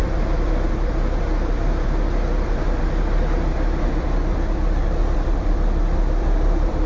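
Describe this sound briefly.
Steady, loud drone of a container ship's engine and machinery heard on the open deck, a constant hum over a deep rumble.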